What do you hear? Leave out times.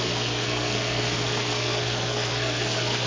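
Steady hiss of air bubbling through aquarium water from an air-driven sponge filter, with a constant low hum underneath.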